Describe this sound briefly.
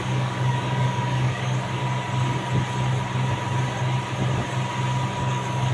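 Twin Honda 225 outboard motors running at speed: a steady, loud drone with a thin, constant whine, over the rush of the wake and wind.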